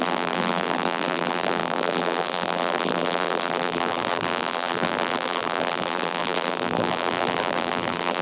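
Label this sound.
boat wake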